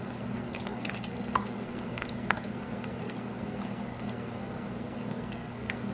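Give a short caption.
Thick barbecue sauce pouring from a stainless steel bowl onto frozen meatballs in a slow cooker: soft wet squishes with scattered small ticks, over a steady low hum.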